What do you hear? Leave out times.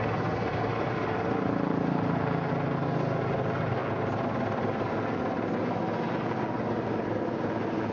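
Large five-bladed helicopter flying past with its rotors and engines running steadily.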